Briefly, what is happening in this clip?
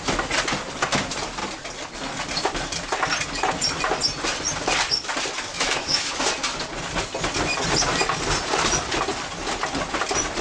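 A room and its contents rattling and creaking continuously as the building shakes in an earthquake, many small knocks and clatters over a low rumble.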